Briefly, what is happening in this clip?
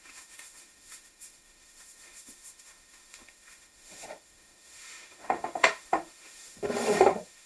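Earthenware bowls and pots being handled and set down on a wooden table, with food rubbed and crumbled by hand into a clay bowl: scattered knocks, clinks and scrapes.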